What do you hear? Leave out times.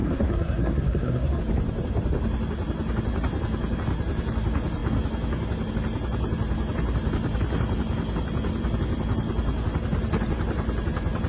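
Helicopter engine and rotor noise heard from aboard the aircraft, a steady drone.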